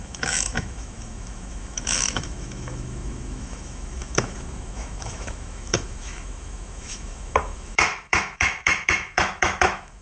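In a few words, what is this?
ratchet wrench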